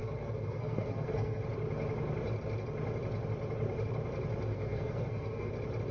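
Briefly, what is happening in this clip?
Arctic Cat Wildcat side-by-side's V-twin engine idling steadily while the machine stands still, heard from inside the cockpit.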